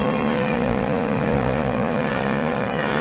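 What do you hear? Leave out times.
A steady low hum throughout.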